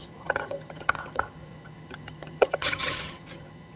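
Spoons clinking and tapping against cups as salt and baking soda are stirred into water, a series of short sharp clinks, with a brief rushing noise about three seconds in.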